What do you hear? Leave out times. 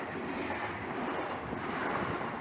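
Red and white S-Bahn electric multiple unit approaching and passing close by.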